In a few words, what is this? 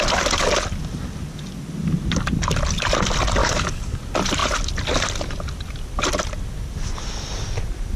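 water splash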